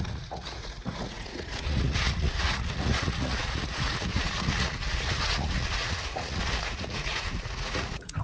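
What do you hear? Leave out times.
Plastic bag crinkling as corn tortilla strips are crushed into crumbs inside it by hand, a dense crackling crunch.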